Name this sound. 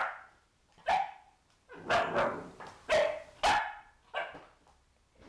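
dog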